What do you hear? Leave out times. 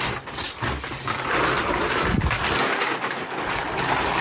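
Plastic wrapping being cut and pulled off a rolled mattress, crinkling and rustling in irregular bursts with a few sharp clicks.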